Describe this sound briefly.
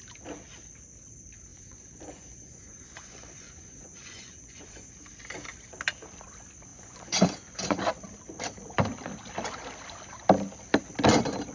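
Water sloshing and splashing as a person wades in shallow water in waders, with scattered knocks of PVC pipe and gear against a floating tub.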